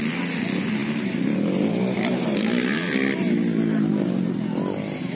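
Motorcycle engine running and revving, its pitch rising and falling in several swells.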